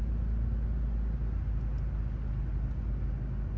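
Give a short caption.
Car engine running with tyre and road noise on a snow-covered road, heard from inside the cabin.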